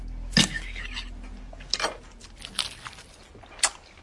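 Knife and fork scraping and clicking on a plate as a steak is cut, then a man chewing, heard as scattered sharp clicks about a second apart.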